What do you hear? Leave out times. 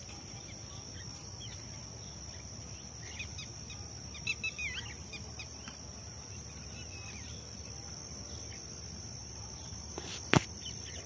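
Garden ambience: a steady high-pitched insect drone throughout.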